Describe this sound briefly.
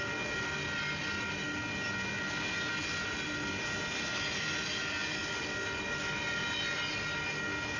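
Double-stack intermodal freight cars rolling past, a loud steady rumble of steel wheels on the rails with a steady high-pitched ringing over it.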